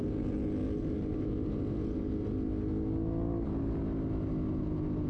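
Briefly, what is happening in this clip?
Ducati Monster motorcycle's L-twin engine running under way, the revs rising and falling.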